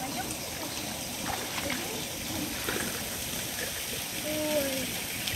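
Steady hiss of flowing spring water, with a short falling tone about four seconds in and a single sharp thump near the end.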